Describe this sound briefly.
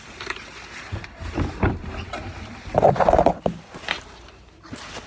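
Knocks and rustling from a handheld phone being moved and bumped.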